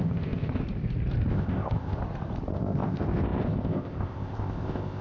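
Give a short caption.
Wind buffeting the camera's microphone.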